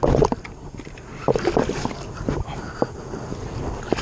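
Irregular sharp knocks and slaps, about eight in four seconds and loudest in the first two seconds, as a hooked largemouth bass thrashes at the side of a plastic kayak while it is being landed.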